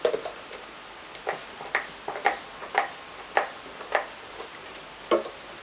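Trigger of a hand-held plastic spray bottle being squeezed over and over, about eight short sharp clicks, roughly two a second at the busiest.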